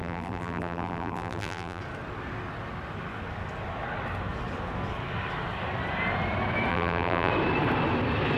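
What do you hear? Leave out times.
Jet noise from the Boeing P-8 Poseidon's two CFM56-7 turbofans in a flying display, growing steadily louder as it comes overhead.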